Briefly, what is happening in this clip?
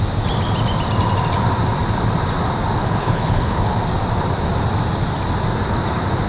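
Steady, high-pitched chorus of crickets and other insects.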